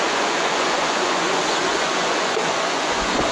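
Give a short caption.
Creek water rushing steadily over rocks, with a few short, sharp knocks here and there.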